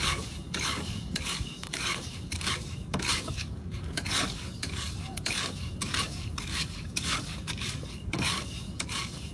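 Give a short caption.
Wooden spoon stirring coffee beans as they roast in a round cast iron pan.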